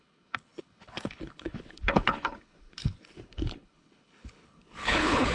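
Campfire being stirred with a stick: scattered sharp snaps, cracks and crunches of burning wood and ash. About four and a half seconds in, a loud, steady rushing noise comes in.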